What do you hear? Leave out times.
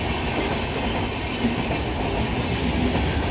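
Passenger coaches of an express train passing close by at speed: a steady rumble of wheels on rail with a running clatter of knocks over the rail joints.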